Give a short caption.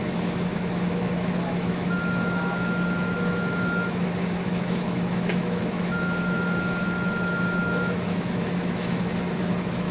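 Medical equipment alarm beeping.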